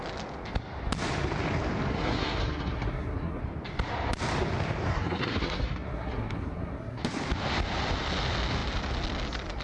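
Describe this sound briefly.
Aerial firework shells bursting in a continuous rumble of booms and crackle.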